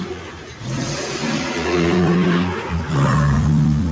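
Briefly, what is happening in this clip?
A car driving past on the street, its engine note climbing and stepping as it accelerates through gear changes.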